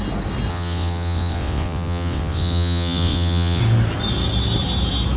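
Street traffic noise, with a vehicle engine's low hum swelling about halfway through and brief high-pitched squeals about two and a half and four and a half seconds in.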